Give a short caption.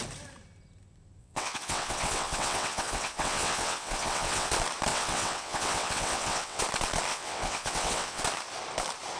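Many semi-automatic pistols firing at once along a firing line.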